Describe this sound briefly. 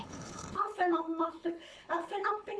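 Speech only.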